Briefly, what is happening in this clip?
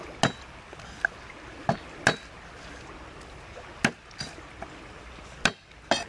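A cleaver striking a wooden chopping block as garlic cloves are chopped: about ten sharp single chops, spaced irregularly, over the steady rush of a stream.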